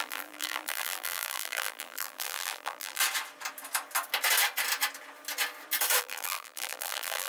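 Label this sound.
hand tool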